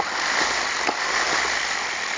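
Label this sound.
lure machine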